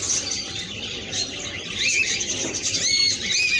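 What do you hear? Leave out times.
Paneer cubes shallow-frying in oil in a nonstick pan, giving a steady sizzle. Small birds chirp repeatedly over it, in short quick calls.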